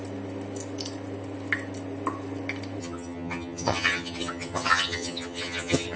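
Bay leaves and a piece of cinnamon crackling in hot oil in an aluminium kadhai, with scattered pops. They grow busier about four seconds in, when a steel spoon stirs the spices in the pan.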